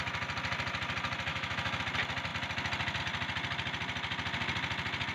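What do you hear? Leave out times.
Inboard engine of a small plastic-drum boat running steadily under way, a continuous, even engine drone with rapid firing pulses.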